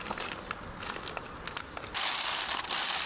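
Thin plastic packing bag crinkling and rustling as a brake caliper is handled out of it in a cardboard box. Light clicks and handling noises at first, then a loud rustle lasting about a second and a half from just past halfway.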